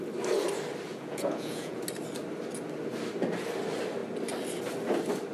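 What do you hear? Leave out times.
Okonomiyaki-shop background noise: a steady rush with frequent short scrapes and clicks of utensils and dishes.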